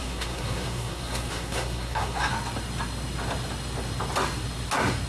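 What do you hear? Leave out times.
Scattered light clicks and taps of hand work on metal parts in a car's engine bay.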